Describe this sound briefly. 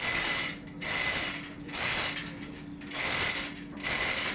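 Manual chain hoist being hauled hand over hand under load while lifting an engine block.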